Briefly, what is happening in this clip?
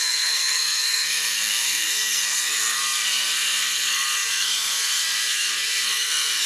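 Cordless Denzel angle grinder cutting through a thick-walled metal pipe with an abrasive cut-off disc. It makes a steady high-pitched whine, and the pitch dips several times as the disc bites under load.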